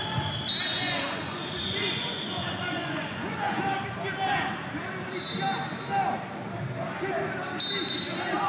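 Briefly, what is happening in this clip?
Echoing wrestling tournament hall: voices of coaches and spectators calling out over one another, with thuds on the mat.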